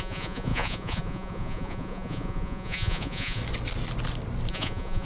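Foil trading-card packs crinkling and tapping as they are handled, picked up and laid down, in short scattered rustles over a faint steady low hum.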